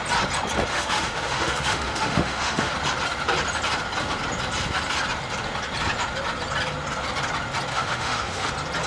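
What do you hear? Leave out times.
Open trackless resort tram rattling and clattering steadily as it rolls along a paved stone path, with a low engine rumble underneath.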